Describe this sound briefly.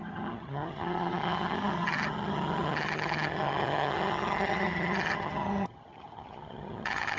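Rally car engines on a gravel forest stage. One car's engine is held at high revs as it passes.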